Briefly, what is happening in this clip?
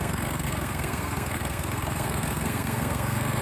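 Tecumseh Snow King single-cylinder four-stroke snowblower engine running at high speed while about 2 ml of liquid gallium is pulled through its carburetor, without stalling.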